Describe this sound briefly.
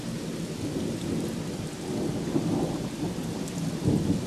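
Steady rain falling.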